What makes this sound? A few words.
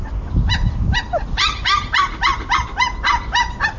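animal calls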